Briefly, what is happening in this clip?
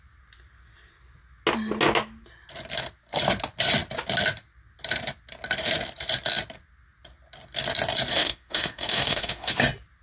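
Handling noise of makeup products being rummaged through: small containers clattering and knocking together.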